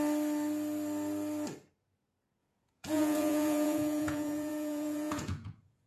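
Vacuum pump of an electric desoldering gun running twice, each time for about two and a half seconds, a steady pitched motor hum with hiss that drops in pitch as it switches off, sucking molten solder from the pads of a failed capacitor being removed.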